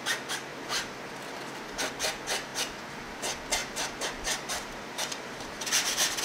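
Foam sanding block rubbed in short back-and-forth strokes along the edges of a 3D-printed plastic part, deburring them. The strokes thin out about one and a half seconds in and come in a quick run near the end.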